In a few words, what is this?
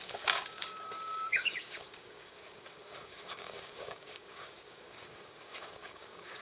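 footsteps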